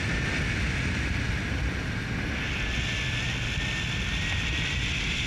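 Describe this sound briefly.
Wind rushing over the camera microphone of a paraglider in flight: a steady rumble with a hiss above it, and a faint thin whistle wavering slightly in pitch.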